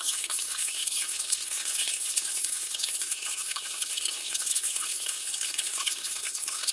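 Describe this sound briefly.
Water trickling and dripping steadily, a dense patter of small splashes with no change, as from an aquarium's filter return or aeration splashing at the surface.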